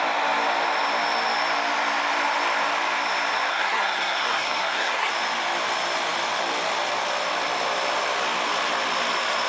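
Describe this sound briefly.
De Havilland Canada DHC-6 Twin Otter's two PT6A turboprop engines running at taxi power, a steady high turbine whine over the propeller noise as the aircraft taxis close by on sand.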